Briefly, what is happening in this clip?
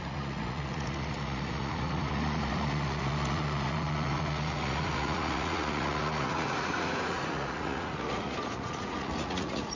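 Case IH 7250 Magnum tractor pulling a digestate tanker drives past close by, its engine running steadily and growing louder as it approaches.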